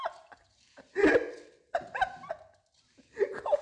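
A dog barking: three short barks about a second apart.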